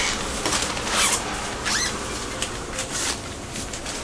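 Footsteps, knocks and clothing rustle as people climb down the steps into a boat's cabin, with a short rising squeak about two seconds in.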